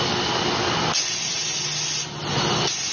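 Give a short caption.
Compressed air hissing from a trigger-type tire inflator with a dial gauge into a golf cart tire's valve stem, inflating it toward 22 psi. A long steady hiss broken by two short pauses.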